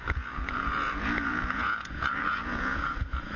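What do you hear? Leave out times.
Kawasaki KX250F four-stroke single-cylinder dirt bike engine at racing speed, its pitch rising and falling as the throttle is worked through corners and straights. Heard from a helmet-mounted camera, with heavy wind buffeting and knocks from the bumpy dirt track.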